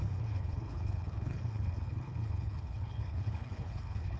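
Motorcycle running steadily on the move, its engine and road noise heard from the rider's seat as an even, deep rumble.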